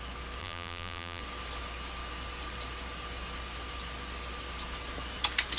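Computer mouse button clicks: a few faint single clicks spaced about a second apart, then a quick run of louder clicks near the end. A steady faint electrical hum and tone lies under them.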